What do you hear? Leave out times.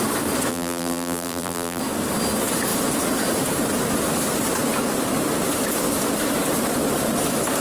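Automatic rigid box making machine running: a steady, dense mechanical clatter.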